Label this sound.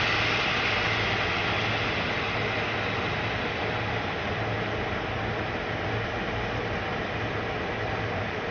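electric locomotive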